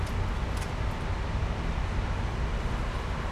Wrocław Główny - main station ambience track1
Wrocław Główny main station, short snippet of station ambience, heard from a train window
(Sony PCM D50, Primo EM172)